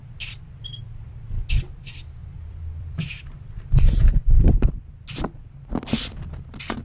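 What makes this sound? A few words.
carolina wren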